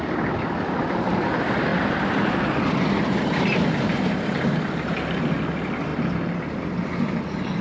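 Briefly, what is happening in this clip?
Road traffic passing.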